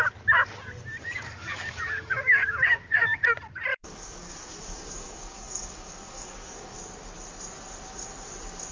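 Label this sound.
turkey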